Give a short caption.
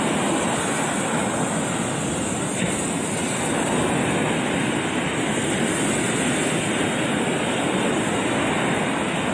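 Sea surf breaking and washing over a rocky shore: a loud, steady rush that swells and eases as the waves come in.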